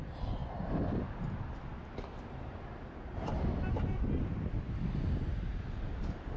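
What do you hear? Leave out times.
Outdoor background rumble of wind and distant road traffic.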